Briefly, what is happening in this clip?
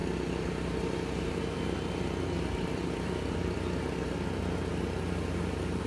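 The engine of a helical pier installation machine running steadily, with no change in speed, as the pier is driven into the ground.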